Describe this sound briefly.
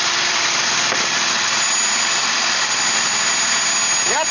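Hammer drill with a half-inch masonry bit boring into a concrete wall, running steadily under load.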